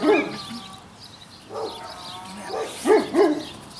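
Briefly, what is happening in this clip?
Puppy barking in short yaps, several coming in quick pairs, while biting and tugging on a jute puppy bite cuff.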